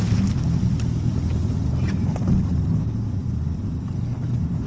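Boat motor running steadily with a low hum, with a couple of faint clicks about two seconds in.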